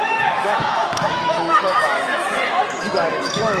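Basketball dribbled on a hardwood gym floor, a few sharp bounces, among many short squeaks from players' shoes and voices echoing in the gym.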